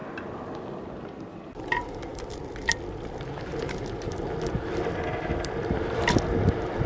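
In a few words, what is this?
kick scooter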